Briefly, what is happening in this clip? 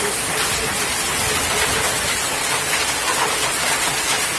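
Hailstorm: hail and heavy rain pelting the ground in a steady, dense hiss with scattered small impacts.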